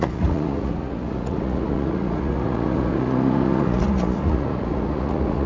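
Car engine pulling through the gears of a manual gearbox, heard from inside the cabin. The engine note rises, then drops about four and a half seconds in at a shift.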